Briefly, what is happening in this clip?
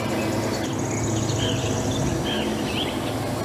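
Small engine running steadily at an even speed, with birds chirping now and then over it.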